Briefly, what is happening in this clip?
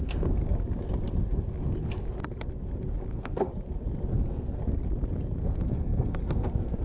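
Wind rushing over the microphone of a cyclocross bike ridden fast over grass, with the knobby tyres rumbling and the bike rattling and knocking now and then over bumps.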